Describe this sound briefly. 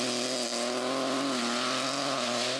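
Rally car engines on a gravel stage, revving hard with the engine note swinging up and down through gear changes.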